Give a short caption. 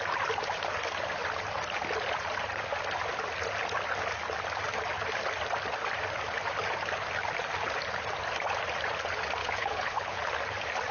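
A steady, even rush of flowing water, like a stream.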